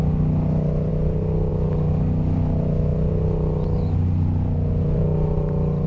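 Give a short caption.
Yamaha R7's parallel-twin engine running at a steady speed through a TOCE full-system exhaust.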